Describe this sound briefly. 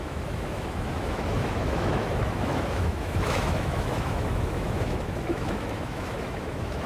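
Ocean waves splashing in a continuous rush of surf.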